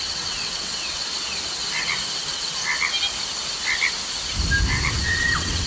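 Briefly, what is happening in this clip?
Layered tropical rainforest ambience: frogs croak in short, repeated calls over a steady high-pitched chorus.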